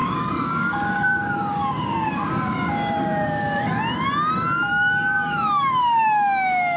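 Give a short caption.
Emergency vehicle sirens sounding together.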